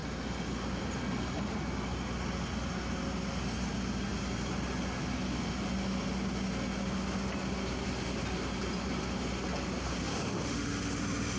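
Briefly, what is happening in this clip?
Diesel engines of excavators and a rotary drilling rig running steadily.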